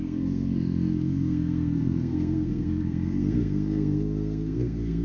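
Motorcycle engines running at a steady idle, with a couple of brief revs about three and a half and five seconds in.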